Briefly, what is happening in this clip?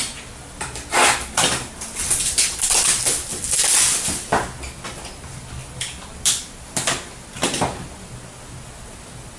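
Irregular taps, clicks and scrapes of cardboard hockey card boxes being handled and set down, some onto a glass shelf.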